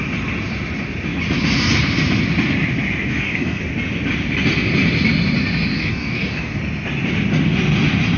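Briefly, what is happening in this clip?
Freight cars of a manifest train rolling past.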